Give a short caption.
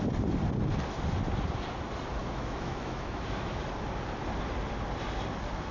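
Steady outdoor background noise, mostly a low rumble.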